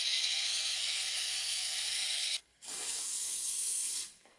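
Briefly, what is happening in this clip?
Wire cup brush on an angle grinder scrubbing rust and patina off a steel round-knife blade.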